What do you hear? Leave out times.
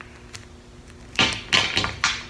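Small plastic doll accessories and their wrappers being handled on a glass-topped table: scattered light clicks, taps and crinkles.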